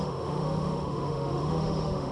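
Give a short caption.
Blade 350 QX quadcopter's four electric motors and propellers, heard through its onboard camera: a steady low hum on the ground.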